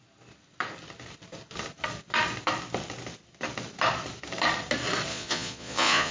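A spatula stirring sliced tindora (ivy gourd) with onion and curry leaves in a nonstick frying pan, starting about half a second in: quick irregular scraping strokes over a light sizzle of frying in oil.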